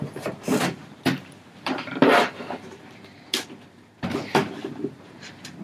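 Handling noise of a Tektronix 5103N oscilloscope's metal cabinet being lifted, turned and set down on bedding: an irregular series of knocks, bumps and rubbing rustles, loudest about two seconds in.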